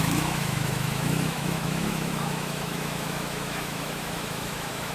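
Small motorcycle engine running close by, then fading away over the first second and a half as it rides off up the dirt road, leaving a fainter steady engine hum.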